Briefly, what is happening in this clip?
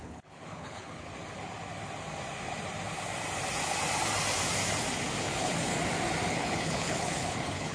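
Electric train running past close below on the tracks.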